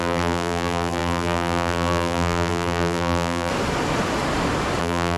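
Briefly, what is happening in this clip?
Steady rushing of a river running over rocky rapids, an even hiss with no breaks.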